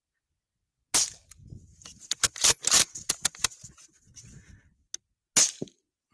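Rifle shots: a loud sharp crack about a second in, then a rapid string of sharp cracks over the next couple of seconds, and a second loud shot near the end.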